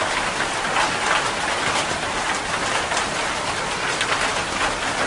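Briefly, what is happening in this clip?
Steady rain: an even hiss dense with the ticks of individual drops striking.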